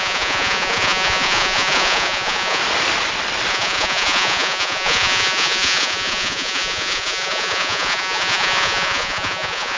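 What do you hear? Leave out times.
Wind-driven rain and gusts beating on the OEX Hyena II tent's fabric, heard from inside, with wind buffeting the microphone.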